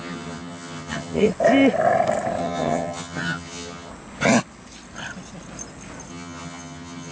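Shiba Inu growling a warning at an unfamiliar dog, with a single short, sharp bark about four and a half seconds in.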